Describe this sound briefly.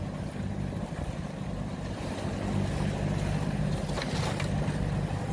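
A boat engine running steadily under way, with water rushing past the hull and wind.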